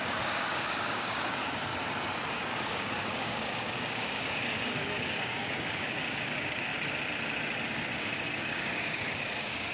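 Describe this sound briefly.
Scania heavy-haulage truck's diesel engine running as it tows a multi-axle low-loader slowly past, with the heavy tyres rolling; a steady, dense rumble that eases off slightly as the rig goes by.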